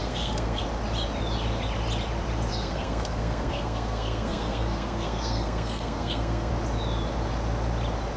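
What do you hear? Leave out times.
Small songbirds chirping: many short, high chirps and twitters, scattered and overlapping.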